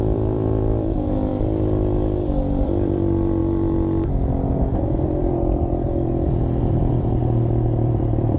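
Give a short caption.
Small 50cc motorcycle engine running under way, heard from the rider's seat, its pitch stepping up and down several times with throttle and gear changes.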